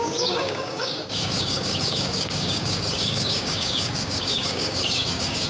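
Small birds chirping. About a second in, a steady fast-pulsing insect buzz, cicadas, comes in under them and the birds keep chirping.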